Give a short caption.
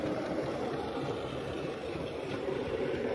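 Model trains running on a model railway layout: the steady whirr of small motors and wheels on the track.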